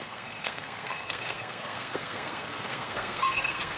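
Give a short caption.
A stream runs steadily, with a scatter of sharp, briefly ringing knocks over it.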